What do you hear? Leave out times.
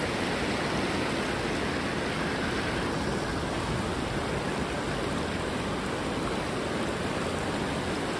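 River water of the Nagara River rushing steadily, a continuous loud wash of moving water.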